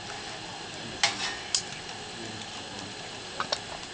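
Metal tongs clinking against a steel fire pit and burning firewood as the wood is shifted: a handful of sharp clicks and clinks, spread unevenly, over a low steady rustle.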